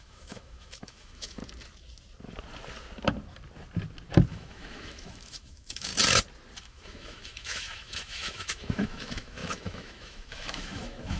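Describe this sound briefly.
Hands working on a furnace's inducer and drain fittings: scattered scraping, rustling and clicking of parts being handled and pulled.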